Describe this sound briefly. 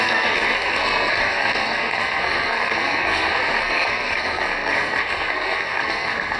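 Audience applauding.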